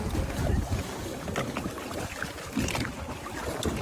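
Water splashing and lapping against a small boat's hull as a gray whale surfaces and slides alongside, with wind on the microphone.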